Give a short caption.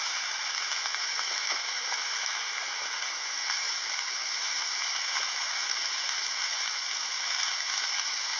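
Beef slices sizzling in a small frying pan over an Iwatani Junior Compact butane single burner.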